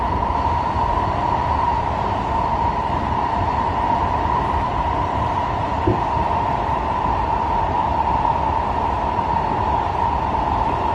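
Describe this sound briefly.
Steady running noise inside a carriage of an SMRT C151A electric metro train moving through a tunnel: a constant hum and rumble of wheels on rail, with no change in speed.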